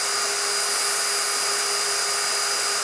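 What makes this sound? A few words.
bandsaw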